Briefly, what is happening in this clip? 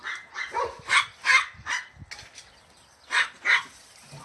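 Dogs barking in play: many short, sharp barks in quick runs while they chase each other.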